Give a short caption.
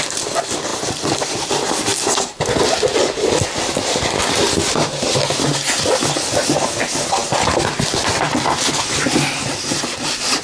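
Diamond painting canvas and its plastic cover film rustling and crinkling while it is rolled back and handled, with irregular crackles and taps.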